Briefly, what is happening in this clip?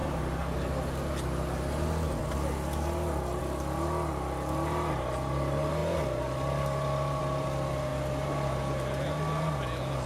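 A Ferrari's engine idling steadily with small blips. After a cut, a louder sports-car engine is revved, its pitch rising and falling, over people talking.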